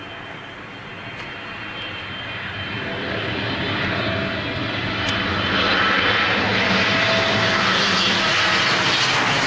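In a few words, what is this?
jet airliner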